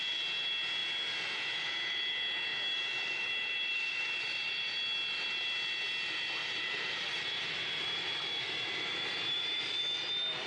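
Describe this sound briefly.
Pratt & Whitney JT8D turbofans of a Boeing 727-281 Super 27 tri-jet running at low taxi power: a steady jet whine with several high tones over engine rush.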